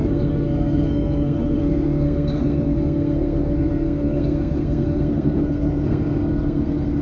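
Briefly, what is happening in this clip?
Inside an Alexander Dennis Enviro 200 single-deck diesel bus under way: the engine and drivetrain drone steadily with a constant hum, along with faint scattered ticks and rattles from the cabin.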